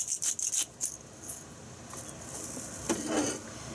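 Plastic packaging crinkling in quick, sharp bursts during the first second as shredded cheese is sprinkled by hand over a gratin, then quieter handling sounds.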